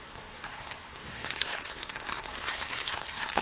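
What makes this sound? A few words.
plastic bag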